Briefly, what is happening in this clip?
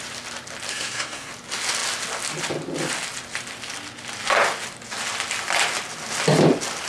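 Package contents being rummaged through by hand: packaging rustling and crinkling.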